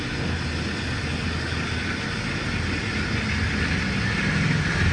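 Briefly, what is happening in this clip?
Rocket espresso machine's steam wand hissing in a pitcher of milk as it is steamed.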